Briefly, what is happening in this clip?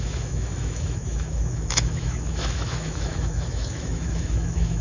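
Hand pruners snipping okra pods off the stalks.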